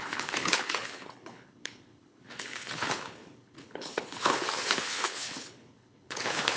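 Filled reusable shopping bags crinkling and rustling as a hand handles and turns them, in four bursts of a second or two each.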